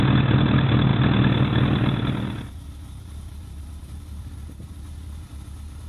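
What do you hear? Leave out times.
Kawasaki ZRX1200 inline-four, breathing through FCR carburettors with pod air filters, running loud and steady, with four brief throttle blips.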